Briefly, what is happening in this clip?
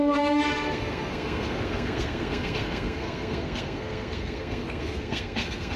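An Indian Railways WAP-7 electric locomotive and its passenger coaches passing close by, with wheels clicking over rail joints and a steady whine over the rolling noise.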